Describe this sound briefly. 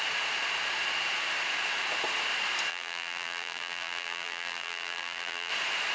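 Butt fusion welding machine running with a steady whirring hiss and a high steady whine.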